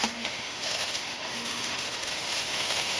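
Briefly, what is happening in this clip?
Shark vacuum running over carpet, its brushroll sucking up a thick pile of dry crunchy debris: a steady motor hum under frequent irregular clicks and crunches as the bits are pulled up into the head.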